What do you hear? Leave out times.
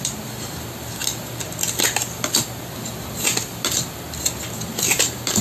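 New gilt-edged tarot cards being separated and laid down one at a time: a faint, irregular run of light card clicks and snaps.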